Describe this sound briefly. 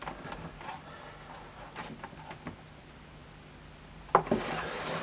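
A small knife blade scraping and prying under the plastic top grille frame of a subwoofer cabinet, with irregular clicks and scrapes as it works against the plastic clips holding the frame.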